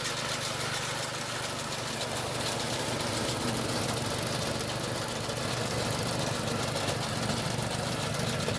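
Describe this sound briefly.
Small air-cooled engine of a walk-behind reaper running steadily under load while the machine cuts through standing ragi.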